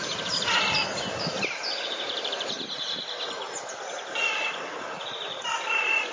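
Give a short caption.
Several small birds singing and calling: short chirps and fast trills come one after another, over a steady background rumble.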